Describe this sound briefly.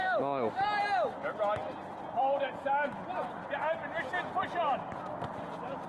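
Footballers shouting to each other across the pitch: several short calls rising and falling in pitch.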